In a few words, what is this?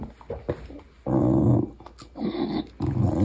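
dog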